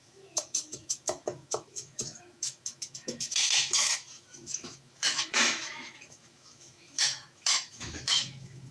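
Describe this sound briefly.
A metal spoon clinking and scraping against a stainless steel pot while stirring and spooning tomato sauce over meat, in irregular sharp knocks and scrapes.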